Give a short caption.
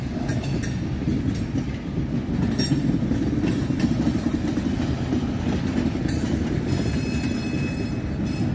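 Freight train of tank cars rolling past: a steady rumble of steel wheels on rail with clicking over the rail joints.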